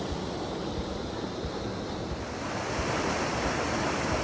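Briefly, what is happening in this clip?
Mountain creek water rushing steadily beneath snow and ice, a constant watery hiss, with some wind buffeting the microphone.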